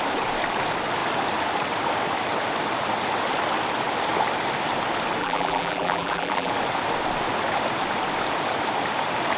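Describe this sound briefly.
Small freestone mountain stream running, a steady, unbroken rush of water.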